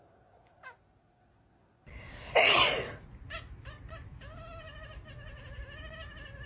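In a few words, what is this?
cat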